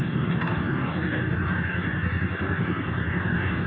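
Motorcycle engines idling steadily, with a low, even pulse.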